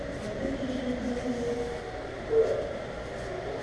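A steady low rumble, with a brief louder sound about two and a half seconds in.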